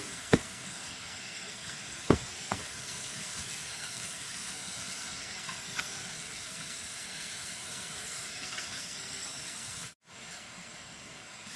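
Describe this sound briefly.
Three sharp knocks in quick succession.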